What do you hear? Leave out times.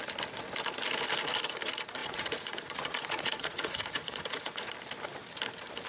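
Dog-pulled sacco cart rattling as it rolls along a dirt trail: a dense, unbroken run of rapid ticks from the metal frame and wheels jolting over the ground.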